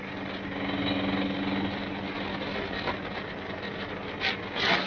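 Classic 4x4 fire truck driving on a gravel road, its engine running with a steady drone under tyre and wind noise.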